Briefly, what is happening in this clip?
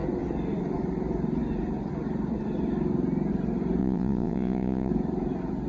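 Steady low rumble, like a motor running at a distance, with no distinct calls or knocks.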